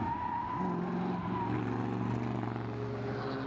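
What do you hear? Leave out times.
Several cars driving past one after another through a bend, engines revving up and dropping back at gear changes as they accelerate.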